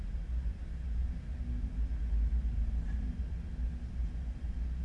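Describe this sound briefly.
Low, steady rumble of a car's engine and tyres heard from inside the cabin as it rolls slowly at low speed.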